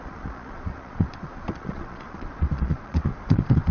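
Computer keyboard keystrokes picked up by the recording microphone as dull low thumps, a few scattered at first and then a quick run of them over the last second and a half, over a steady background hiss.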